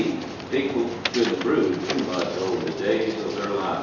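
A congregation reading a responsive line aloud together, many voices speaking in unison, distant and blurred.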